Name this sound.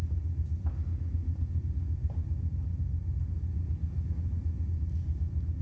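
rumble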